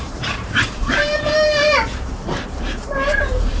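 A dog whining: one long, steady whine lasting about a second, then a shorter one near the end, with faint clicks of hands working in a seedling tray.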